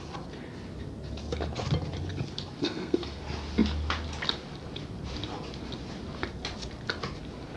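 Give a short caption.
Close-miked biting and chewing of soft cheese bread, with many short mouth clicks and smacks scattered irregularly throughout.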